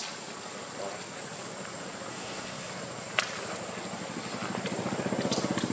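A small engine running with a low, rapid pulse, growing louder from about four seconds in, over outdoor ambience with a faint steady high whine and a few light clicks, one sharper near the middle.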